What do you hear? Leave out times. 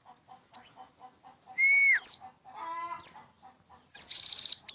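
Olive-backed sunbirds singing.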